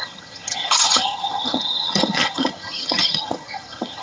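Chewing and biting into pizza crust close to the microphone: a series of short crunching and smacking clicks, the sharpest two about two seconds in.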